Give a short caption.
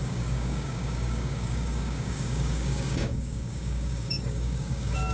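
Laguna laser cutter's motion system driving the laser head over a bamboo board.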